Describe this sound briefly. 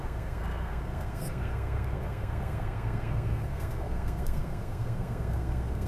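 City bus engine and road noise heard from inside the cabin near the front, a steady low rumble as the bus moves through traffic and drives along the road.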